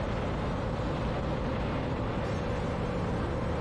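Scania truck heard from the cab, its engine running in a low gear and holding the truck back on a steep downhill, with road noise: a steady drone with a constant hum through it.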